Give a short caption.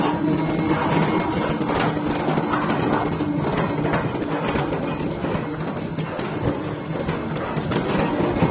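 Light gauge steel roll forming machine running, its forming rollers shaping steel strip into C/U channel.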